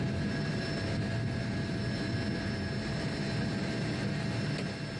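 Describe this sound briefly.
Floatplane engine and propeller running at low taxi power on the water.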